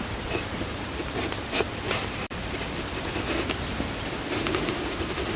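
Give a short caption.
Large knife shaving the skin off an eggplant and cutting into it on a wooden chopping board: faint scraping with irregular light taps of the blade.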